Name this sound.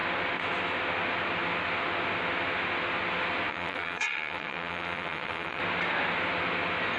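machine hum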